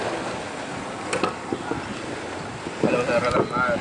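Steady outdoor wind and surf noise on the microphone, with one sharp knock about a second in and a few faint ticks after it; a voice comes in near the end.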